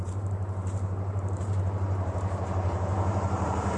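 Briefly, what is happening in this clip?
Approaching Union Pacific diesel freight locomotives: a steady low engine drone grows steadily louder as the train nears.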